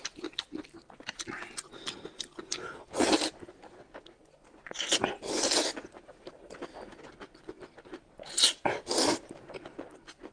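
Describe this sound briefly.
Close-up eating sounds: noodles slurped and chewed, with wet mouth clicks and smacks throughout.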